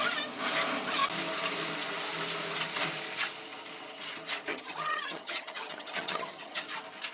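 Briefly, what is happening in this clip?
Concrete work at a building site.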